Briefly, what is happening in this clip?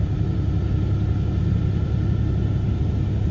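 Steady drone of a heavy truck's engine and low tire rumble heard from inside the cab while it rolls along a gravel road.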